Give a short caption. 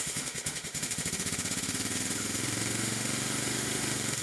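Four-wheeler ATV engine running, its speed rising and falling unevenly.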